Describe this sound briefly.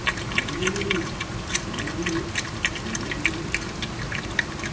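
Badgers chewing food: a rapid, irregular run of sharp crunchy clicks.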